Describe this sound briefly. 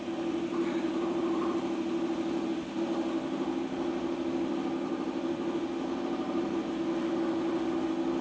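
Electric potter's wheel motor running with a steady hum while a tall clay form is worked on the spinning wheel head.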